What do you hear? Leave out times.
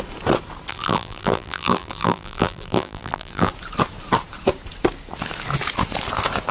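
Compacted crushed ice being bitten and chewed.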